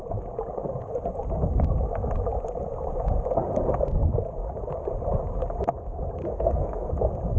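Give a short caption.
Seawater heard from a camera held underwater.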